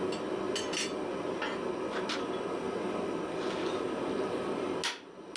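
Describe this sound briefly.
Hammer blows on red-hot steel on an anvil, forging a ball peen hammer head.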